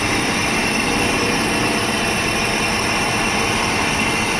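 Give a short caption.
CNC vertical milling machine running an end mill through a steel mold block: a steady spindle and cutting noise with faint high tones running through it.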